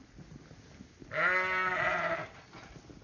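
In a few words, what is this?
sheep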